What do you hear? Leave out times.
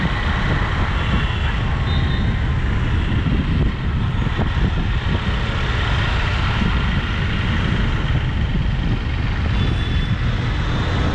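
Steady low road and engine rumble from a moving car in city traffic, with several short vehicle horn toots from the surrounding traffic.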